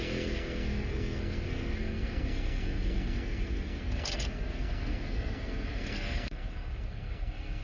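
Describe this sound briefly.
Steady low rumble of a car's engine and tyres, heard from inside the cabin as it drives.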